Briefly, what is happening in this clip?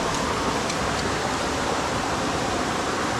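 Steady rush of flowing creek water, an even unbroken noise.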